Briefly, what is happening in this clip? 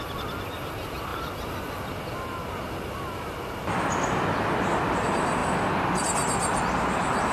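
Small birds chirping over a steady background hiss.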